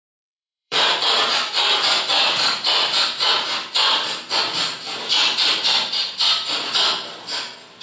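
A fabric tag on a scarf being scratched, recorded on an earbuds microphone: rhythmic scratchy strokes played to a 110 bpm click, several a second, starting about half a second in. The clip is cleaned up with a noise suppressor and has a little reverb added.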